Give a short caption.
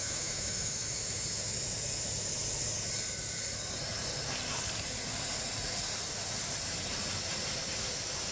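Handheld hot-air plastic welder blowing a steady hiss of hot air as it heat-welds TPO roofing membrane to a drain's coated flange.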